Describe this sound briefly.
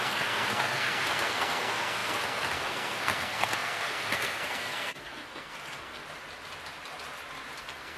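HO-gauge model train's metal wheels rolling along the track, a dense rattle that fades as the last cars pass and draw away.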